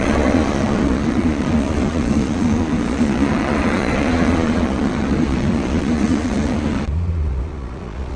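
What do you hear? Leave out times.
Double-deck electric commuter trains passing through a station at speed, their wheels rumbling and clattering on the rails.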